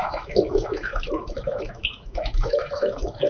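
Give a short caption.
Muddy soil wash water poured from a metal pan onto a metal sieve, splashing as it goes.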